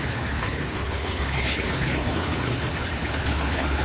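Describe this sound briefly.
Street traffic noise: a steady low rumble of passing vehicles.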